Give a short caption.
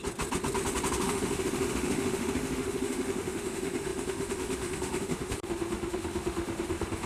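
VST power tiller's single-cylinder diesel engine being started: a few sharp knocks of cranking.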